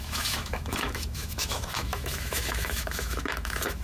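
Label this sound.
plastic bag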